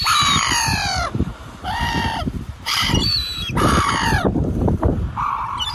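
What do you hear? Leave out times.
Gulls calling.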